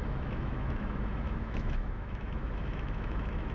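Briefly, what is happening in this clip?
Steady road noise of a car on the move: a constant low rumble of tyres and engine.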